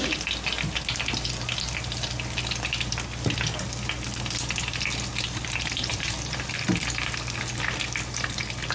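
Egg rolls frying in hot oil in a skillet: a steady crackling sizzle made of many fine pops.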